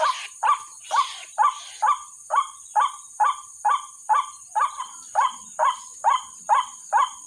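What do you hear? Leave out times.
White-breasted waterhen calls.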